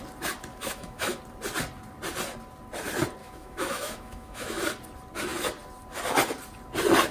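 Questar telescope barrel being screwed onto its thread by gloved hands, turned in short strokes: a series of faint rubbing, brushing sounds about two a second, with the loudest near the end.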